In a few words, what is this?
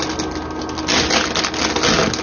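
plastic packaging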